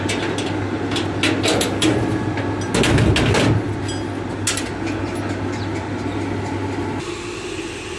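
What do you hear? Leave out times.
Water from a hose pouring and splashing into a metal drinking tub while water buffaloes drink, over the steady hum of the small electric pump that feeds the hose.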